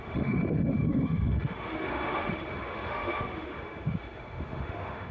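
Air ambulance helicopter approaching overhead: a steady turbine whine over rotor noise. Wind buffets the microphone in a loud low rumble from about half a second to one and a half seconds in.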